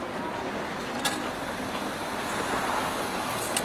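Café ambience with rain: a steady wash of rain and street noise under faint background murmur, broken by a sharp click about a second in and a couple more near the end.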